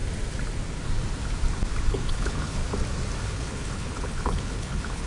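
Water from a small solar fountain pump spraying up between rocks and falling back into a shallow bowl of water: a steady splashing with many small, scattered droplet ticks.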